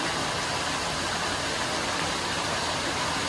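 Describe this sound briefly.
Steady rush of water pouring into a deep brick canal lock chamber, an even hiss with no change in level.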